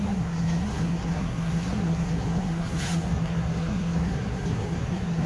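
Water pouring into the tub of a Magic Chef portable top-load washing machine as it fills through its inlet, with a steady low hum underneath.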